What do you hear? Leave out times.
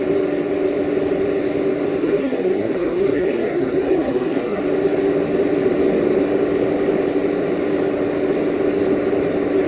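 Electric locomotive running with a steady hum at a station.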